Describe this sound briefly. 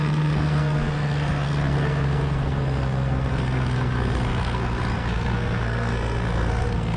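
Farm tractor engine running steadily at road speed, heard from the tractor itself.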